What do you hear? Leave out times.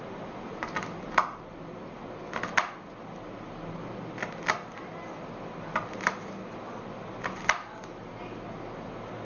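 Kitchen knife cutting carrots and green beans on a wooden chopping board.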